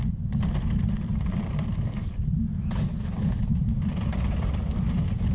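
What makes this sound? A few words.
wind noise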